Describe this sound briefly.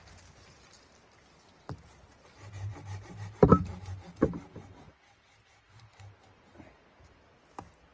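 Folding hand saw cutting through a tree branch: quick rhythmic back-and-forth strokes through wood.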